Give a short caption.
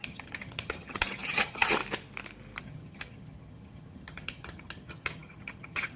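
Paper sachet of Alsa baking powder being crinkled and torn open.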